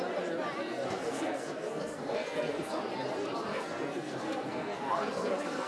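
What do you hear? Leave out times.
Many people talking at once in a large hall: a steady hubbub of overlapping conversation with no single voice standing out.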